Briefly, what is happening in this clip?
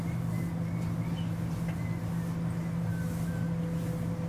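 Tour boat's motor running steadily, a loud, even low hum with no change in pitch.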